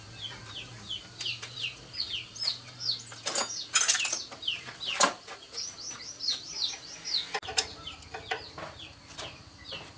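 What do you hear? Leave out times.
Chickens clucking repeatedly in the background.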